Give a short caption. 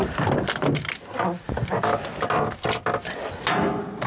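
Metal clanking: a string of irregular sharp knocks and clinks, some with short metallic ringing, as tools and steel parts are handled during reassembly of a bulldozer.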